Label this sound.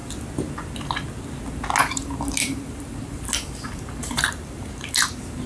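chewing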